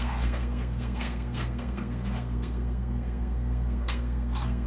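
Steady low hum of a running ceiling fan, pulsing slowly, with scattered light clicks and taps of things being handled.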